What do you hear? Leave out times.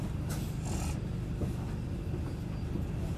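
Cabin noise on the upper deck of an MCV EvoSeti double-decker bus standing at a red light: a steady low engine rumble with a few scattered rattles and clicks from the bodywork.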